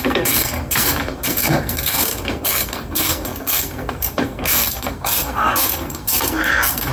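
Ratchet wrench clicking in quick, even strokes as a bolt is tightened.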